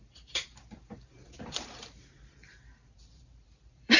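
Scattered rustling and handling noises as a t-shirt is picked up out of a plastic-lined box and shaken open, with a few short sharp rustles. Near the end a voice breaks in loudly.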